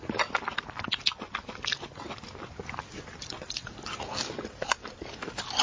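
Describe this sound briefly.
Close-miked eating sounds: irregular crunching bites and chewing of skewered fried and grilled food.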